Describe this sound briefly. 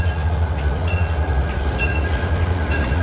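A lashup of diesel-electric locomotives led by Santa Fe 92 approaching and passing at close range, their engines rumbling and growing steadily louder, with steady tones above the rumble.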